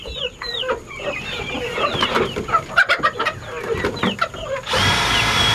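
A crowded flock of bantam chickens clucking and calling, many short calls overlapping. Near the end a loud, steady whir comes in for about two seconds and covers the clucking.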